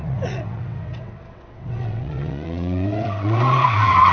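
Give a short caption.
Honda Civic coupe spinning donuts.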